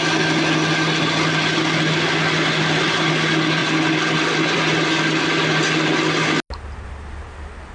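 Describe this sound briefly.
Electric blender running at a steady speed, blending mango pulp and milk into a shake.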